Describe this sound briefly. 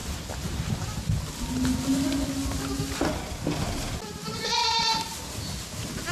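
Recently weaned kid goats bleating, several calls in turn.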